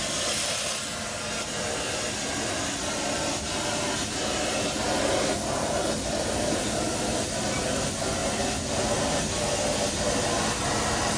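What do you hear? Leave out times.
CNC plasma cutting torch, fed by a 400 A high-definition Kaliburn plasma source, cutting through metal plate: a steady hiss from the plasma arc as the torch tracks along the cut.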